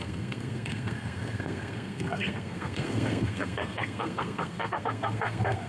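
Quail calling in short clucking chirps that pick up into a quick run of about five a second in the second half, with a sharp click about three seconds in.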